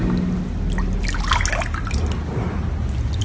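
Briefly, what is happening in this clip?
Waste water from a garbage disposer's corrugated drain hose trickling and splashing into a basin of food-waste slurry.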